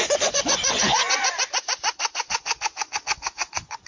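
Laughter that breaks, about one and a half seconds in, into a fast, even string of short 'ha' pulses, around nine a second, stopping shortly before the end.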